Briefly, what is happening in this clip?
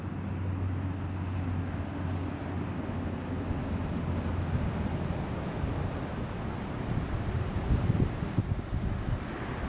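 Wind rushing over a Sony HDR-CX160 camcorder's built-in microphone.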